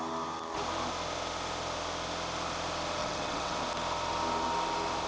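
CNC-converted Sieg X2 mini mill cutting aluminium with a 1/4 inch flat end mill, roughing out a centre hole, with steady spindle and cutting noise. Under a second in, the sound changes abruptly to a louder, fuller cutting noise that then holds steady.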